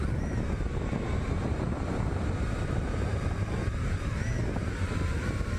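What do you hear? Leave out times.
Quadcopter's electric motors and propellers whining, recorded by a GoPro mounted on the craft.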